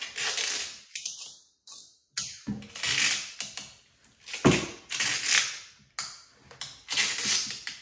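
Exterior painter's tape being pulled off the roll again and again, each pull a short ripping hiss as the tape is wrapped tight around the edge of a cardboard filament spool. There is a sharp knock about four and a half seconds in.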